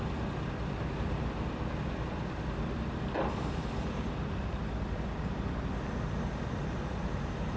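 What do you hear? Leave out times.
Truck mixer's diesel engine running steadily while the hydraulic telescopic chute swings and lowers.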